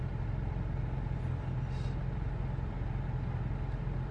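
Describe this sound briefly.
Steady rush of the air-conditioning blower inside a Chevrolet Camaro's cabin, with a constant low hum beneath it.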